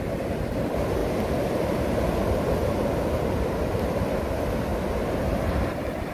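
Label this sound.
ocean surf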